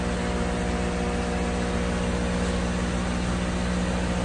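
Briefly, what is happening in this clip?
Steady mechanical hum with a constant hiss, unchanging throughout, with several low steady tones.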